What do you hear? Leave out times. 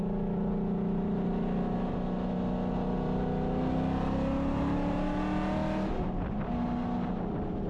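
2013 Ford Mustang GT's 5.0-litre V8 heard from inside the cabin.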